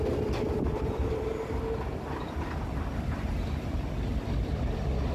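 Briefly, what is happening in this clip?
Two trams pass on the rails in turn.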